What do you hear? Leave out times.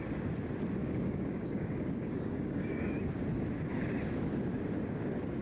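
Wind rushing over the camera microphone of a paraglider in flight: a loud, steady low rush, with a few faint short high chirps now and then.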